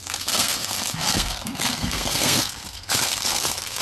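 Plastic wrapping on packed suit fabric crinkling and rustling in uneven waves as it is handled, with a short thump about one and a half seconds in and another near the end.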